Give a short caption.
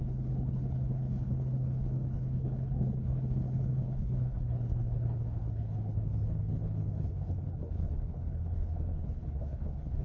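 A motorboat engine hums steadily.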